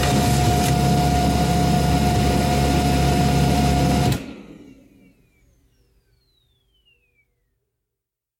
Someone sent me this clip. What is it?
Sound effects > Objects / House appliances
A scanner scanning copy and printing out paper.